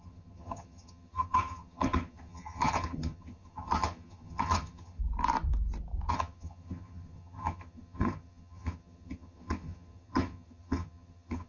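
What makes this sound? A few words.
chewing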